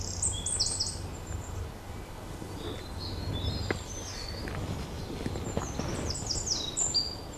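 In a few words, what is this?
bird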